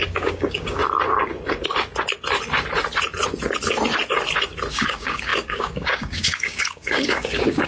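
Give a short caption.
Eating sounds: a person chewing and crunching fried pork cutlet and spicy noodles, a dense run of short crackling crunches.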